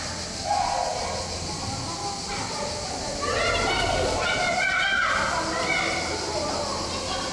mosque Lapta Cami - children in mosque
3 August 2017, ~15:00